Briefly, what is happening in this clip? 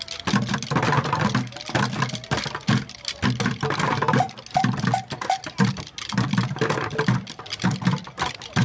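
A group of drummers playing plastic five-gallon buckets with drumsticks in a fast, steady rhythm: low thumps from the bucket bottoms mixed with sharper stick clicks.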